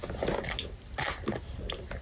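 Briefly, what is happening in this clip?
A five-month-old baby's mouth smacking faintly on a spoon while eating puree, a handful of short smacks at irregular intervals.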